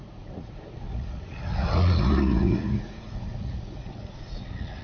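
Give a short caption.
Town street traffic.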